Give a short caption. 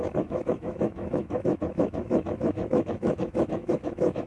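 Pink plastic Spirograph gear rolled around inside a blue toothed plastic ring under pen pressure, its teeth clicking against the ring's teeth in a rapid, even rattle.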